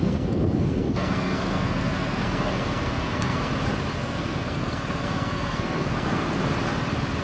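Heavy machinery's diesel engine running steadily at a constant speed, a low rumble that changes abruptly to a fuller, brighter hum about a second in.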